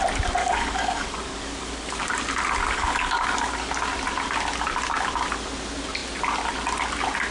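Almond milk trickling and dripping from a squeezed mesh strainer bag into a bowl: a faint, uneven patter that comes and goes.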